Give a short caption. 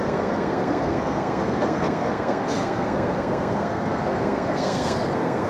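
Kerr Stuart 4185 steam locomotive hauling its carriages, heard from far off as a steady rushing noise with no clear beat of exhaust.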